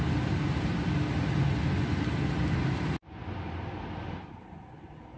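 Steady low mechanical hum of lab ventilation machinery, cut off abruptly a little over two and a half seconds in. A quieter steady blower hiss of a laminar-flow cabinet follows and fades lower near the end.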